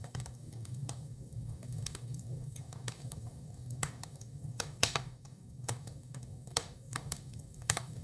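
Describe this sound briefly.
Hinoki cypress wood burning, crackling with frequent irregular sharp pops and snaps over a steady low rumble.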